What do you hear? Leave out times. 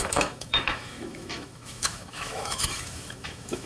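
Scattered light clinks and knocks of glass and tableware: a glass soju bottle and shot glass handled and set down on the table, and chopsticks against a plate.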